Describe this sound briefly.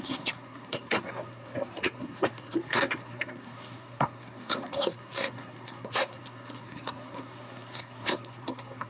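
Old Bible being handled at close range.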